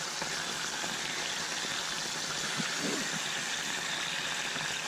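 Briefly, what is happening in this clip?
Horse-eye jack steaks sizzling steadily in hot olive oil in a frying pan as they are turned over mid-cook.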